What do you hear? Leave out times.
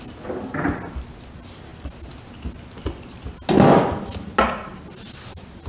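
Wooden rolling pin rolling out bread dough on a wooden tray: soft rubbing as it rolls, with knocks of wood on wood.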